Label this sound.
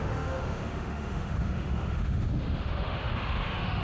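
wind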